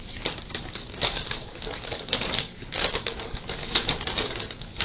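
A rolled diamond painting canvas, with its plastic cover, crinkling and rustling as it is unrolled and flattened by hand: irregular crackles with a few sharper crinkles.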